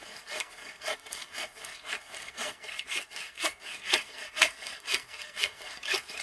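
Hand saw cutting through wood, a steady back-and-forth of about two strokes a second.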